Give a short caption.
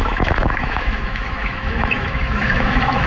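Pool water splashing and gurgling around a camera held at the waterline, turning muffled and bubbly while the camera is under the surface.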